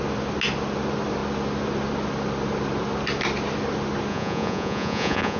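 A few sharp clicks from handling a stainless worm-drive hose clamp on a corrugated hose and PVC pipe fitting: a single click about half a second in, a quick pair in the middle, and a louder knock near the end, over a steady low hum.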